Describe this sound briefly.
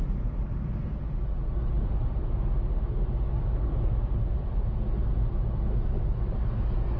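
Car driving steadily at road speed: a continuous low rumble of engine and tyres on tarmac, with wind noise.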